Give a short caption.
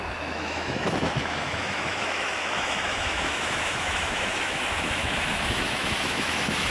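Steady outdoor noise of wind on the microphone and a shallow river running over cobbles.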